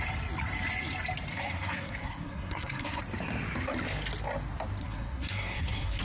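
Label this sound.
pouring water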